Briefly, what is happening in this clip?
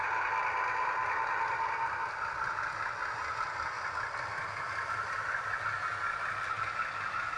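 Sound-fitted Heljan Class 52 Western model diesel locomotive running past, its ESU LokSound 5 decoder playing diesel engine sound through the model's small speaker over the rolling of wheels on the track.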